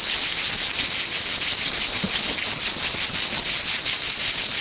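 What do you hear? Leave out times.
A chorus of cicadas singing.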